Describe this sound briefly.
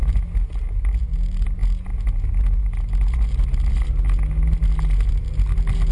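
Off-road 4x4's engine running as it drives a dirt trail, its pitch rising and falling with the throttle, over a heavy low rumble of wind and rough ground on the hood-mounted microphone.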